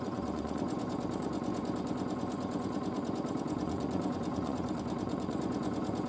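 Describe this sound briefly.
Domestic sewing machine running steadily at speed while free-motion quilting, the needle stitching in a fast, even rhythm.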